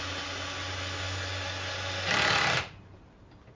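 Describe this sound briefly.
Cordless drill-driver driving screws into a metal housing.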